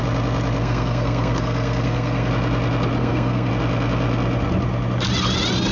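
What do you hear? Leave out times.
Steady electric motor hum of a running gas furnace.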